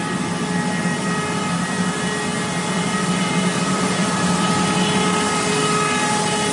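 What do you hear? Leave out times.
PET pelletizing extrusion line running: a steady loud mechanical din with a hiss and several steady whining tones from its motors.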